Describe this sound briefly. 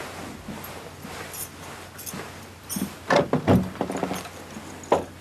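Light rustles and knocks of people moving about.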